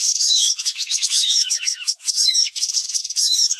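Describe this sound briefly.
Bird-lure recording of many small birds chattering at once: noisy tepus babblers mixed with sunbird and grey-headed canary-flycatcher calls. It is a dense run of rapid, high-pitched chirps and trills, repeating on a loop.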